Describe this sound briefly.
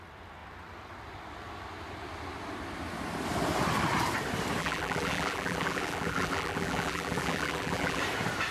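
An Amtrak electric train approaches and rushes past at speed.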